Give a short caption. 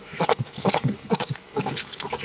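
Eurasian eagle owls calling at the nest during a food delivery.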